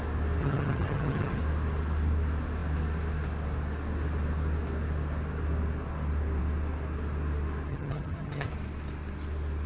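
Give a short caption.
Motor traffic on a city street.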